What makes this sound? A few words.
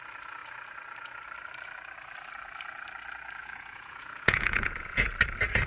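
boat engine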